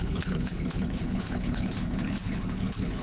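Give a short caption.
A motor running steadily and loudly, with a low hum and an even, fast pulsing.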